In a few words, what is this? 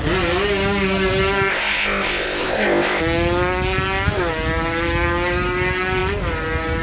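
motorcycle engine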